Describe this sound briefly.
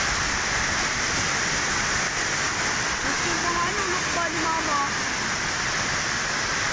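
Typhoon wind and heavy rain: a loud, steady rush of wind-driven rain that holds constant throughout.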